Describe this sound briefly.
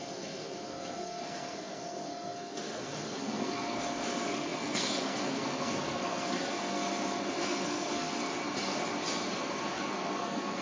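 Angeli AV-TZ vertical rotary wire coiler running: a steady mechanical whir with several steady tones under a hiss.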